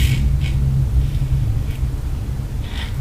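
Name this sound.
safety razor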